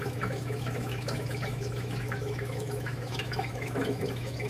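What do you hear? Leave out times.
Aquarium water trickling and dripping where the filter return disturbs the surface, over a steady low hum, with a few louder drops scattered through.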